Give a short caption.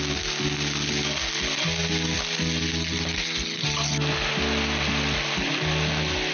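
Sea scallops searing in hot rice bran oil in a frying pan.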